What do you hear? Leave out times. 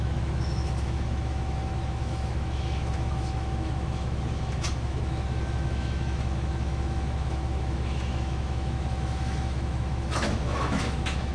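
Diesel railcar running along the line, a steady low engine and running rumble heard from the cab.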